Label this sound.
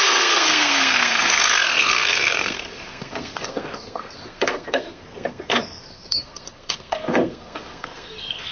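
power tool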